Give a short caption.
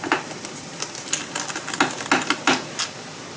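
Small screws being undone from a laptop's bottom panel with a precision screwdriver and set down, giving scattered light metallic clicks and ticks.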